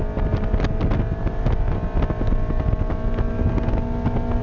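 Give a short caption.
2013 Scion FR-S flat-four engine, fitted with an aftermarket header and tune, run hard at high revs under full throttle, heard from inside the cabin. Its pitch climbs steadily through each gear and drops at the shifts, over steady wind and road noise.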